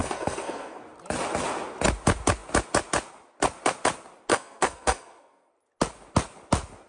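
Pistol shots fired by a competitor on a shooting stage: a few single shots, then fast strings of about seven, five and four shots, separated by short pauses as the shooter moves between positions.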